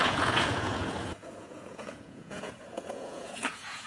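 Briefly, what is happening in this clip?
Skateboard wheels rolling over concrete, broken by sharp clacks of the board striking the ground again and again.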